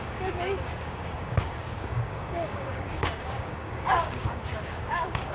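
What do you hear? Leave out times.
A beach volleyball being struck by hand in a rally.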